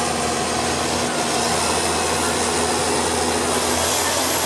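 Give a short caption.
John Deere tractor's diesel engine working hard under heavy load as it pulls a tillage implement through stubble.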